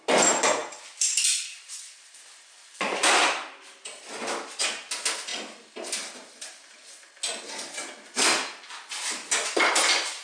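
Irregular metallic clanks, clicks and rattles as clamps and locking pliers are handled and released on a steel van body panel, with several sharp louder knocks among them.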